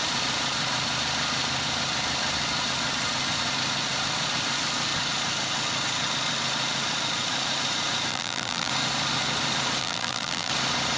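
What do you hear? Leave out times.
2000 Dodge Neon's four-cylinder engine idling steadily, heard up close in the open engine bay.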